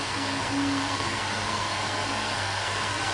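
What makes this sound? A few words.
laser machine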